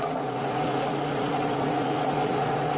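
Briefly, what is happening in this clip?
Raw chicken wings sizzling as they are laid into a hot air fryer basket, over a steady hum, with a few sharp clicks of tongs against the basket.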